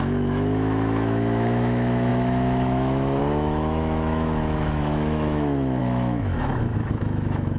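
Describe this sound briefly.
ATV (four-wheeler) engine running under way.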